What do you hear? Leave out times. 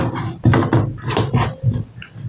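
Handling noises: a run of plastic clicks and knocks.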